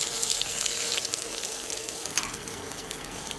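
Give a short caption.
Jeon sizzling in hot oil in a frying pan: a steady hiss with scattered small pops.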